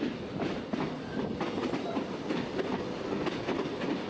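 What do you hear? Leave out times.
Passenger train (the SE19) running along the track, heard from aboard at an open coach window: a steady rumble with the wheels clattering on the rails and brief high squeals now and then.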